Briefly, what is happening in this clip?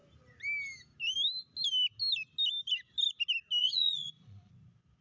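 Male oriental magpie-robin (kacer) singing.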